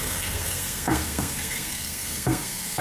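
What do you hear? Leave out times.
Kitchen tap running steadily into a glass bowl of raw chicken fillets held under it in the sink.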